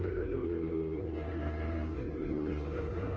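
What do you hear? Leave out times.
Sport motorcycle with a prototype aftermarket racing exhaust under way and accelerating: the exhaust note rises and falls in pitch several times with throttle and gear changes.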